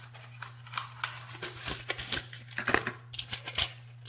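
Handling of fake-nail packaging, a small cardboard box and the nails inside: a scattered run of short clicks, taps and rustles. A steady low electrical hum lies underneath.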